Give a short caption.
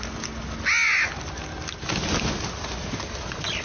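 A flock of house crows cawing as they feed together: loud, harsh caws at irregular intervals, about a dozen in all, with fainter calls from other crows in between.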